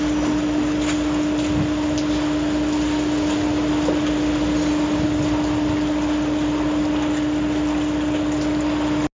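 A steady hum at one mid-low pitch, with faint hiss, that cuts off abruptly near the end.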